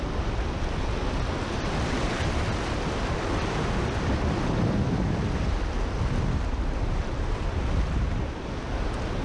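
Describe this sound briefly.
Whitewater of a glacial river rushing and splashing close around a canoe running rapids.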